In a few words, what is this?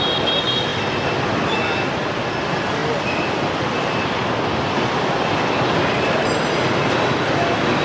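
street traffic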